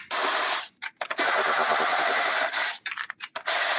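Milwaukee M12 cordless electric ratchet running in several bursts, the longest about a second and a half, spinning out the 10 mm bolts that hold a turbo heat shield.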